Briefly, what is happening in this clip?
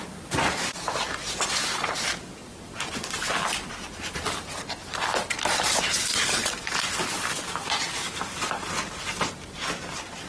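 Close paper sounds: rustling, crinkling and crisp crackles as old book pages and loose printed pages are handled and laid down.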